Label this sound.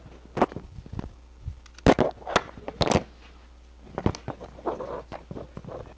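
knocks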